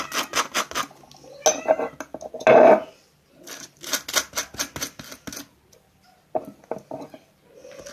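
Rapid light clicks and taps in bursts, with one louder knock about two and a half seconds in.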